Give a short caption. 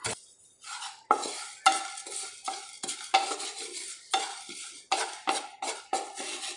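A spatula stirring and scraping a pan of whole spices, lentils and curry leaves as they dry-roast for sambar masala: irregular scrapes with the rattle of seeds and dals against the pan.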